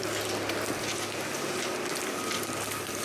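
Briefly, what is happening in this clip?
Footsteps crunching and scuffing on a gritty, debris-covered concrete floor.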